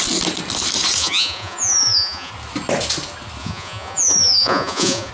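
A short clatter of stainless-steel bowl and plate being handled and set down, followed by a few knocks. A bird calls twice with a sharp, falling whistle.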